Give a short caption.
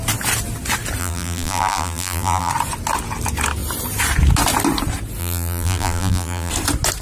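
Small plastic toys being handled and knocked together, giving irregular light clicks and knocks over a low rumble.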